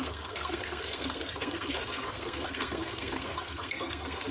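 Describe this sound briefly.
Water from a turtle-shaped fountain spout pouring steadily and splashing into a small garden fish pond.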